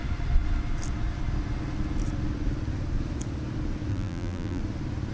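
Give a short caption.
A steady low outdoor rumble that rises and falls a little.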